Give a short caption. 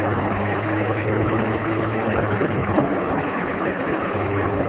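Street go-kart engine running steadily with road noise while driving.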